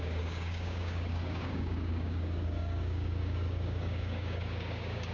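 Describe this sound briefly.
Snowplow dump truck approaching with its front plow blade down, the engine running and the blade scraping and pushing snow along the road. The low engine sound grows louder as the truck nears.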